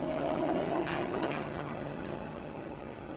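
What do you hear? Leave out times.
Large industrial robot arm moving a snow plough blade.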